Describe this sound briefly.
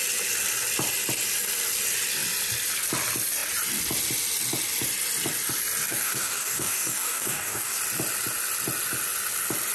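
Tap water running in a steady stream onto mussels in a plastic colander in a stainless steel sink, with many clicks of the shells knocking together.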